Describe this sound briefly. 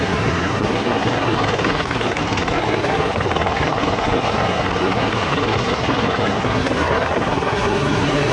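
AH-64D Apache attack helicopter flying a manoeuvre display overhead: the rotor and twin turboshaft engines give a steady, unbroken noise throughout.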